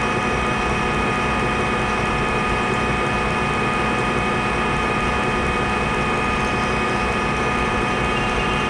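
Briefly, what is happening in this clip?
Simulated CNC lathe machining sound from the Swansoft SSCNC simulator: a steady mechanical hum of the spindle running while the tool cuts.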